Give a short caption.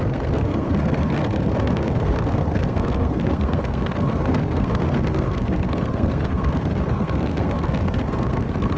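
Heavy wind buffeting on a microphone held out of a moving fire truck's cab window, over the truck's engine and tyre rumble at highway speed. A faint, regularly repeating high beep sounds underneath.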